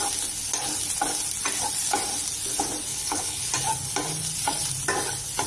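Diced capsicum, carrot and onion sizzling in oil in a pan while a spatula stirs them. The spatula scrapes and taps the pan in short clicks about twice a second over a steady sizzle.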